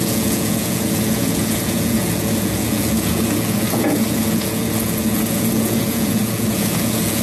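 Tempeh and chopped garlic, shallots and chillies sizzling in oil in a frying pan while a plastic spatula stirs and scrapes them, with a steady low hum underneath.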